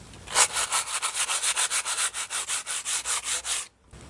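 Dried ready-mix filler in masonry cracks being rubbed down, making quick rhythmic scratchy strokes, roughly eight a second. The sanding stops abruptly just before the end, once the filled cracks are smoothed ready for paint.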